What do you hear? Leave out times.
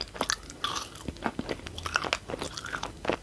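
Close-miked crunching and chewing of chalk and clay-chalk pieces in the mouth: a dense stream of small crackles and crunches.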